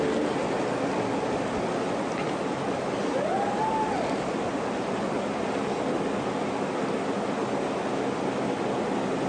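Steady, even hiss of room tone and recording noise. A faint short tone rises and falls about three and a half seconds in.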